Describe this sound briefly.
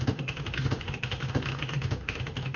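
Fast continuous typing on a Logitech G Pro mechanical keyboard with Romer-G tactile switches: a dense run of key clicks with a few brief pauses. The owner finds that each keystroke carries a ping.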